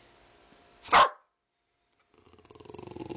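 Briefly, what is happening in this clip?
Boston Terrier barking.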